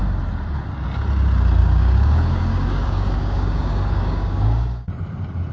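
Engine of a small farm tractor running hard as it hauls a full load of rice sacks through a boggy ditch, a loud low hum that swells and eases. About five seconds in it cuts abruptly to the quieter running of a rice combine harvester.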